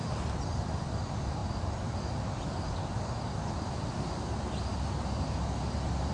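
Outdoor ambience: a steady low rumble with faint insects chirping on and off, high-pitched, above it.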